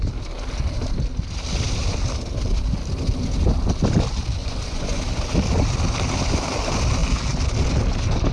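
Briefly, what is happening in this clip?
Wind buffeting an action camera's microphone, over the rumble of a hardtail mountain bike's tyres on a bumpy dirt trail, with frequent knocks and rattles from the bike over rough ground.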